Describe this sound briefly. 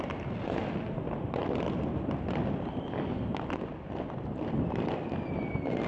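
Fireworks and firecrackers going off all around at once: a constant crackle and rumble of many distant bangs.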